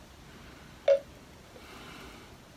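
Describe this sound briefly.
Carbonated cola being poured from a plastic bottle into a glass mug.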